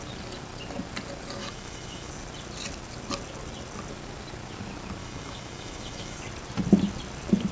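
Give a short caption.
Scattered clicks and short knocks from handling a plastic shotgun hull and working a homemade hand-operated shotgun shell reloading press.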